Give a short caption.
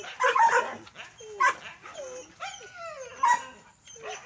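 Dogs barking and yelping in repeated loud bursts, with a few quieter stretches in between.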